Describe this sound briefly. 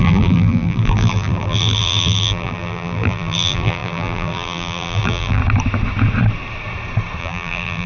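Scuba diver breathing through a regulator: short hissing inhalations alternating with low, gurgling bursts of exhaled bubbles, several breaths in a row.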